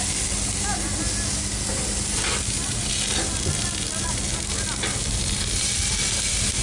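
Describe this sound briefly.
Beef steaks sizzling on a small gas grill's grate as they are turned with metal tongs, with a few sharp clicks of the tongs against the grate.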